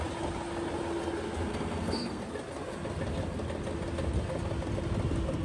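Shantui DH17C3 bulldozer running under load with its diesel engine and tracks rattling, a steady whine over the top that drops out for a moment midway.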